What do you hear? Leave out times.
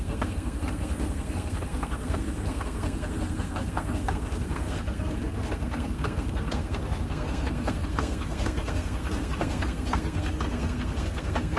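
Miniature steam locomotive running along the line, heard from its footplate: a steady rumble of the engine and its wheels on the rails.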